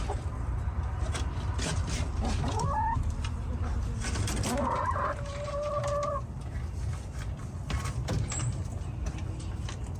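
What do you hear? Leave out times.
Hens clucking in short calls.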